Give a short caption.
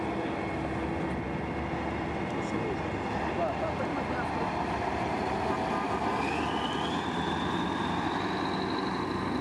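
Heavy military KrAZ trucks passing close by in a column, their diesel engines running loudly and steadily, with high whines that slowly fall and rise as they go by.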